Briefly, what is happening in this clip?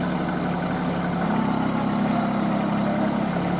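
Kubota B2441 compact tractor's three-cylinder diesel engine running under heavy load in deep mud. Its speed drops and picks up again a few times as the 4WD tractor struggles through.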